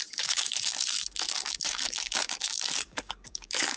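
A foil trading-card pack wrapper crinkling and tearing as it is opened by hand, a dense run of crackly rustling with a short pause about three seconds in and one more burst just before the end.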